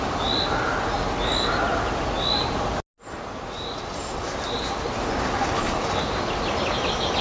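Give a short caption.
Small birds singing: quick rattling trills and a repeated short high note, over a soft outdoor background.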